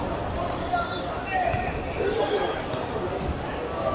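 A football being kicked and bouncing on a hard outdoor court during a run at goal and a shot: sharp knocks about a second in and about two and a half seconds in, with players calling out between them.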